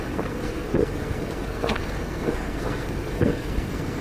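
A person gulping a drink from a can, about five separate swallows, over a steady low rumble.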